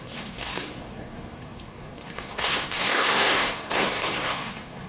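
Aluminium foil and a plastic bag crinkling and crumpling as they are pulled open around a shaorma wrap. The sound comes in several spells of rustling: a faint one at the start, then louder ones from about two and a half seconds in and again near the end.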